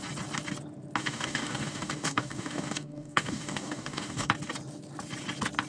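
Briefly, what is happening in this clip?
Resin die being wet-sanded by hand on fine gray sanding paper: a soft, gritty scraping with many small clicks as the die's edges catch.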